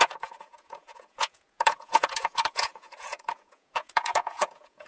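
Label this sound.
drill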